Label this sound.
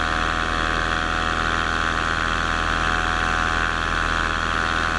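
aircraft motor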